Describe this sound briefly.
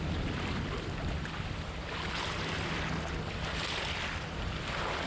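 Wind buffeting the microphone over water rushing along the hull of a sailboat under sail, the splash and hiss of the water swelling a few times.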